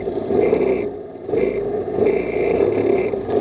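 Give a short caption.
Off-road buggy's engine running steadily as it is driven along a dirt track, picked up by a camera mounted on the buggy itself.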